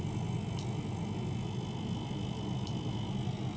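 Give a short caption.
Small ultrasonic cleaner running: a steady low buzzing hum with a hiss over it and a few faint ticks.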